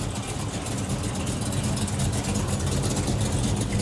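Dodge Charger R/T's V8 burbling at low speed as the car rolls past, growing gradually louder.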